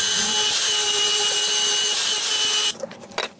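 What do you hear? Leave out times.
Rough scraping and rasping of a tool working a steel blade, in uneven stretches with short pauses.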